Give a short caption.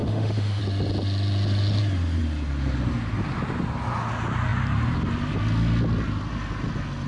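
Compact GMC pickup truck's engine revving hard.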